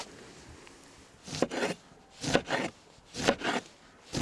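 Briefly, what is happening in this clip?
A large chef's knife slices a lemon into rounds on a wooden cutting board.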